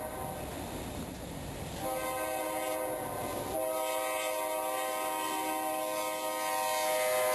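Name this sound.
freight train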